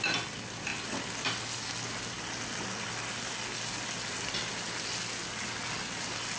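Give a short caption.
Spaghetti in tomato sauce sizzling in a frying pan over a gas flame while being stirred and tossed with chopsticks, with a few sharp knocks now and then.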